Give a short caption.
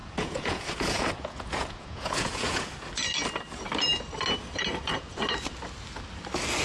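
Metal rods and scrap knocking and clinking together as they are handled and moved about.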